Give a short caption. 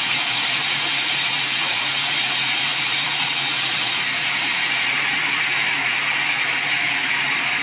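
Vertical band-saw mill running and sawing a large meranti log, a steady mechanical noise with the hiss of the blade through the wood.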